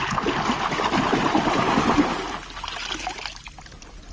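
Shallow water splashing and sloshing, busy for about two and a half seconds, then dying down.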